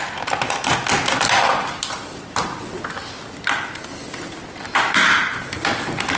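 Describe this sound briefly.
Hand disassembly of an HP Pavilion dv6000 laptop's plastic bottom case: scattered clicks, taps and short rattles of a screwdriver, screws and plastic covers being handled.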